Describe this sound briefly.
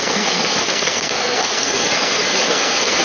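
Steady rushing of water, an even continuous wash of noise, with scattered small ticks and clicks over it.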